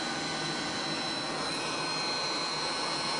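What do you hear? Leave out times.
Electric heat gun running steadily while shrinking heat-shrink tubing over a soldered wire splice: a constant rush of air with a thin, steady high whine over it.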